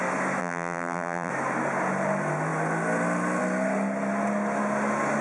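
Ferrari V8 spider's engine accelerating past, its pitch climbing steadily as it pulls through a gear, over street noise.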